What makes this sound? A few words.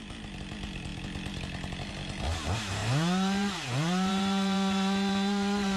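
chainsaw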